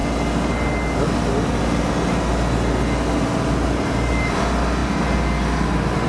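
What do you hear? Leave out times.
The motor of an aerial work platform (lift) running steadily, with a high warning beep sounding on and off.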